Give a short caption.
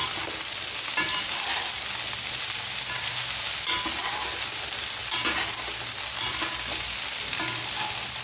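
Mixed vegetables sizzling in hot oil in a nonstick wok.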